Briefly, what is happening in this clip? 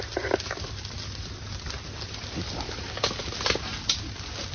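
A smouldering smoke torch of leaves and twigs crackling and hissing. Its steady hiss is broken by irregular sharp pops as it is held close to a wild honeybee comb to smoke the bees off before the comb is cut.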